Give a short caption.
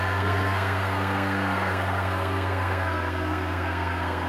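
Lifted Toyota pickup truck's engine running steadily at low revs as it crawls up a dirt trail.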